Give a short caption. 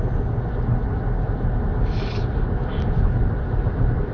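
Steady road and engine noise inside a moving car's cabin.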